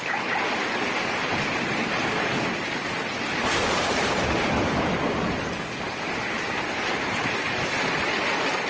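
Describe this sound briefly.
Heavy rain pouring steadily onto a wet street and sidewalk.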